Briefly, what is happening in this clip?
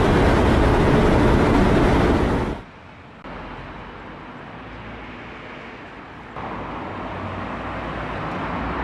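Heavy truck engines and road traffic noise across several cut-together clips.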